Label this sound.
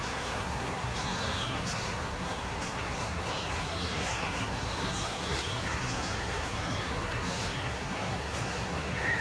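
golf putt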